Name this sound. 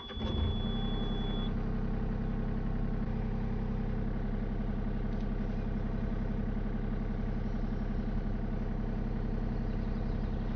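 excavator engine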